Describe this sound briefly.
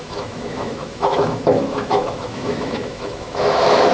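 Flexible ribbed dust hose being pushed and worked onto a plastic blast gate port by hand.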